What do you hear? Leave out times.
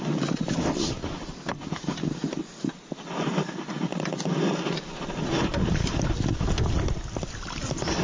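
Scattered clicks and knocks of a baitcasting reel, rod and landing net being handled on a small boat, over a haze of wind and water noise.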